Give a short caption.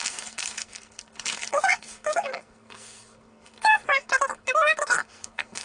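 Plastic mailer bag crinkling and rustling in bursts as it is handled and opened.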